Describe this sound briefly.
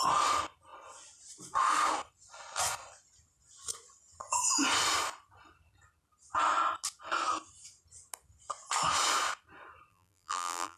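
A man's heavy, gasping breathing while doing push-ups.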